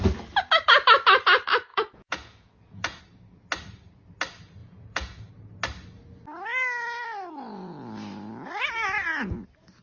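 Cats scuffling: a thump, then a fast string of short cries. Then a mechanical pendulum metronome ticks five times at an even beat. Last comes a cat's long drawn-out meow that falls in pitch and then rises sharply.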